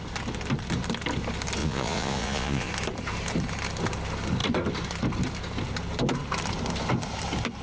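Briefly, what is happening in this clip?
Large hailstones pounding a car's roof, body and glass, heard from inside the car.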